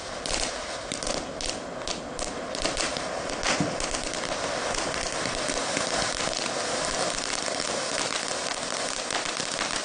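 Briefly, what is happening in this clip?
A Kimbolton 150 mm giant fountain cone with a crackling fern effect, burning as a steady hiss packed with rapid, sharp crackles.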